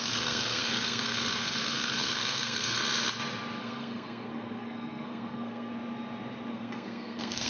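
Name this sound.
welding arc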